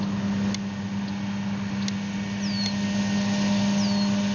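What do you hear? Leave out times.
Self-propelled hay mower with three Case IH RD163 disc mowers running steadily under its 500 hp John Deere diesel engine while cutting hay.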